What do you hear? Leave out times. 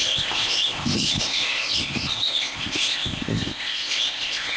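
Many small birds chirping and twittering in a continuous chorus.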